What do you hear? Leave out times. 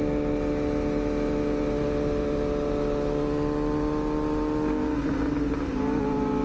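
Sport motorcycle engine under way at a steady cruise.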